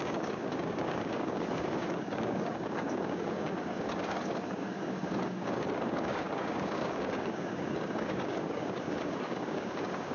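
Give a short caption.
Running noise of a Budapest tram heard from on board, its wheels rolling on the rails.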